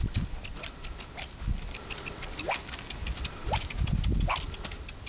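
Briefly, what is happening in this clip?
Hoofbeats of a Percheron x Spotted Draft colt moving on the ground: uneven sharp clicks and a few low thuds.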